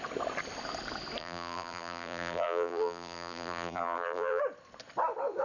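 Pork frying in hot lard in a large metal pot over a wood fire, crackling and spattering as orange and lime juice is squeezed in. Twice around the middle, a short wavering whine like a dog whimpering rises over it.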